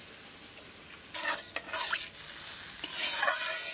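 Curry masala sizzling in a metal pan just after water and spices go in, with a flat metal spatula stirring and scraping the pan in two bouts, about one and a half seconds in and again near three seconds in, the second the louder.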